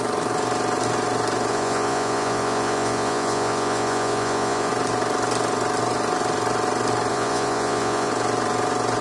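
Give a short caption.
A film projector running steadily, an even mechanical whirr with a fixed hum.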